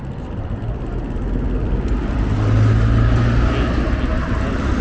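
A car driving past on the street: engine hum and tyre noise grow louder to a peak about three seconds in, then ease off a little.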